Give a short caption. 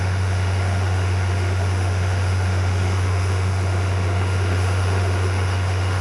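Heavy diesel engine of earthmoving machinery running steadily at an even speed, its deep low tone the loudest part.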